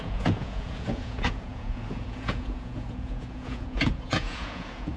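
A truck engine idling steadily, under irregular knocks and clicks of things being handled, the loudest a pair about four seconds in.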